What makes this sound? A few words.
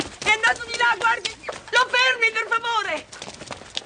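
dog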